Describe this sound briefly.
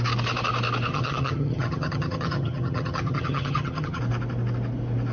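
Leather sheath edge being burnished by rubbing a hand slicker rapidly back and forth along it.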